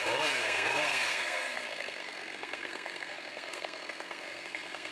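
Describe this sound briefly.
Chainsaw cutting into a Sitka spruce trunk at full throttle, its pitch sagging and recovering as the chain bogs in the cut.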